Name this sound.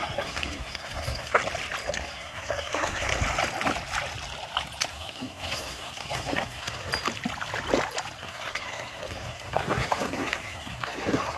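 stream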